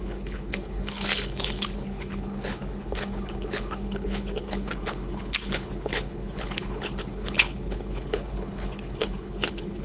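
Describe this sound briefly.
Close-miked eating: a person chewing and biting food.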